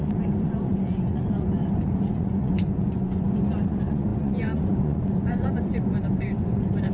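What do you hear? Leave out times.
Steady, loud airliner cabin noise in flight: a constant low drone with a hum in it that never lets up.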